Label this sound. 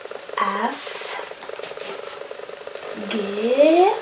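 woman's voice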